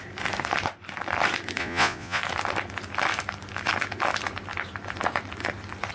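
Crinkling and crackling of a Hershey's chocolate bar wrapper stuffed with foam as it is squeezed and bent in the hands: many irregular small crackles.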